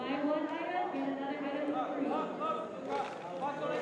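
Voices talking and calling out, several overlapping at times, with a short sharp noise a little past three seconds in.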